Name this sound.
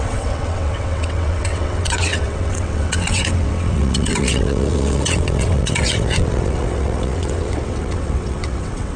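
cutlery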